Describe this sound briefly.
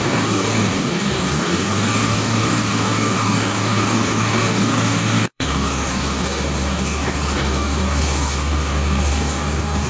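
Hidromek motor grader's diesel engine running steadily as the machine grades a muddy dirt road.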